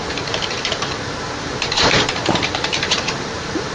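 Computer keyboard typing: a run of quiet key clicks, with a louder cluster of keystrokes about two seconds in, followed by more scattered clicks.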